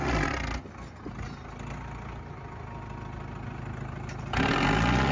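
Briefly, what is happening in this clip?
Preet 6049 tractor's diesel engine revved in several bursts, rising and falling in pitch, with quieter stretches in between where it drops back toward idle.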